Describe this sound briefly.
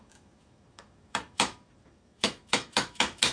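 Fret wire being driven into the guitar's fingerboard slots with a small plastic-headed fret hammer.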